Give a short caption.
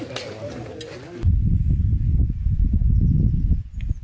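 Wind buffeting an outdoor microphone on a golf course.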